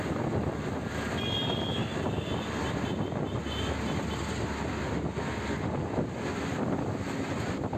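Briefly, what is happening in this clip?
Steady engine and road noise with rattling from a moving open-sided auto-rickshaw in city traffic.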